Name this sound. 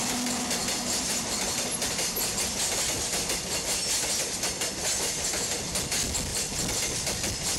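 freight train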